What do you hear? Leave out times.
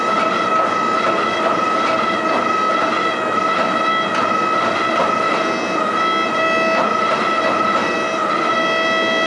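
Hydraulic forging press running: a steady whine with overtones over a noisy hum while hot steel sits between its dies.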